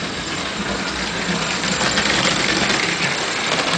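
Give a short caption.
Lego RC train motor and gears whirring as the locomotive runs along plastic Lego track, with fine clicking from the wheels.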